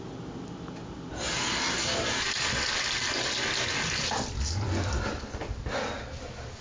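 Bathroom sink tap running as water pours into the basin. It starts about a second in, then is shut off with a click about three seconds later, leaving a short, quieter tail of water.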